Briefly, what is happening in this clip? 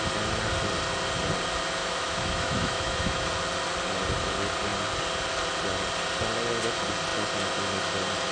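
A steady mechanical hum holding several fixed tones, from a machine running nearby.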